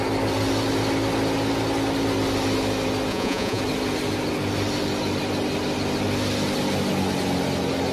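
A small motor running steadily with a constant hum.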